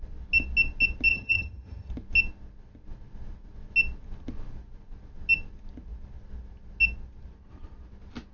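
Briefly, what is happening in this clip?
Key-press beeps from a FNIRSI LC1020E handheld LCR meter, each one confirming a button press while its settings are changed. There are about eleven short high beeps: single ones.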